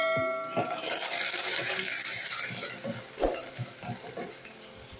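A short bell-like chime rings for about a second at the start. Then sliced onions sizzle in hot coconut oil, the sizzle fading, while a wooden spatula knocks and scrapes against the enamel pot as they are stirred.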